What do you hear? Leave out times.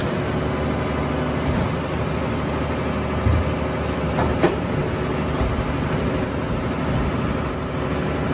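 Mack LR rear loader garbage truck running steadily, with scattered knocks and clanks over the engine note.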